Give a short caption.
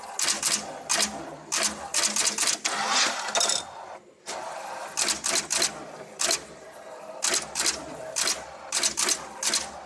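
Automatic axial-lead component insertion machine running.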